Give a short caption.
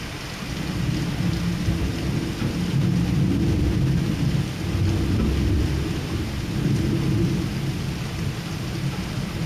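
Long rolling thunder over steady rain.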